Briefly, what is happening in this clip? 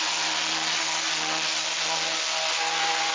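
High-pressure washer running steadily, a constant hum under the loud hiss of its water jet blasting barnacles and marine growth off a boat's sterndrive and propeller.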